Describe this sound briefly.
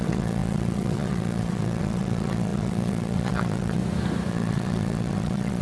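A steady low rumble, with a few faint scattered clicks as twigs and sticks are handled in a stone-lined fire hole.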